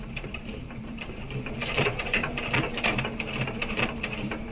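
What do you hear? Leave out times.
Domestic electric sewing machine stitching steadily through layered fabric: a motor hum with the needle ticking on every stitch. A single sharp click sounds just as it starts.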